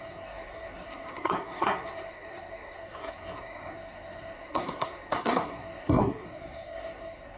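Light, sharp knocks of a metal box grater against the pan and table as the last dough is grated off and the grater is put down: two taps, then a quick cluster of knocks a few seconds later. A faint steady hum runs underneath.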